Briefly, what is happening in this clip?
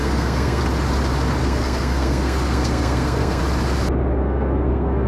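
Rice combine harvester's engine and reaping machinery running steadily under load while cutting paddy, heard up close from the operator's seat, with a deep constant hum.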